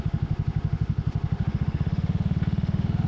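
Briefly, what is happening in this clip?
Motorcycle engine running steadily under way, with a fast, even firing pulse.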